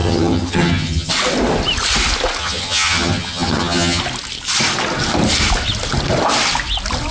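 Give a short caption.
Straw broom swishing repeatedly over a wet concrete floor, pushing standing water, with water running from a garden hose and splashing.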